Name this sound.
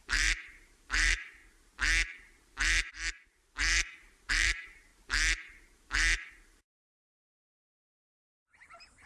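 duck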